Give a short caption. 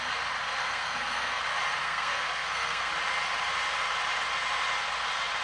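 Sky-Watcher AZ-GTi altazimuth mount's motors slewing at speed on a GoTo command, a steady whir with a high whine.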